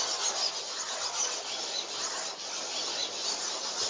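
Many robotic drawing arms scribbling with pens on paper at once: a dense, continuous rasping and scratching made of many quick overlapping strokes.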